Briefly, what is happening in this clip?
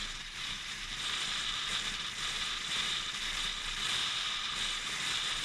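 Steady wind rush and road noise from a car driving at highway speed, heard through a camera mounted outside on the hood.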